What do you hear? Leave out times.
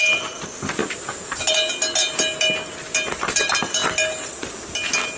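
Cattle bells clinking and clanking irregularly while hooves knock on stone steps, a string of sharp clicks with short metallic ringing between them.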